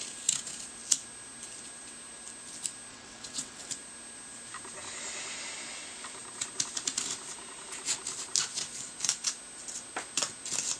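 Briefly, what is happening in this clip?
A hand carving tool cutting and scraping into pumpkin flesh. It makes irregular crisp clicks and ticks as small bits of flesh are cut away, with a few longer scratchy scraping strokes in between.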